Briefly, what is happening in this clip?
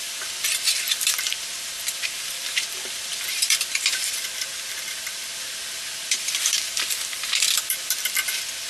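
Thin stainless steel wire being wound by hand around a club hammer's wooden handle, giving scattered sharp metallic clicks and ticks as the coils are pressed tight together.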